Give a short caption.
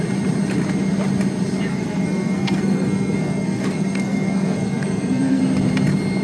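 Steady low drone inside the cabin of a McDonnell Douglas MD-88 airliner as it taxis.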